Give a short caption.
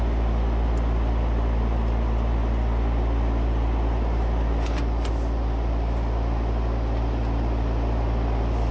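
Steady, loud drone of running refrigeration condenser equipment: a low hum with a broad rush of moving air. A few light clicks of a hand wrench on a metal conduit fitting come through it now and then.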